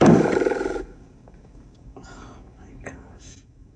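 A loud, drawn-out vocal sound lasting about a second near the start, followed by faint whispered voice.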